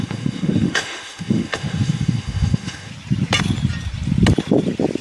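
A hoe chopping and scraping into stony earth: a steady crunch of soil, with about five sharp clicks spread through the strokes.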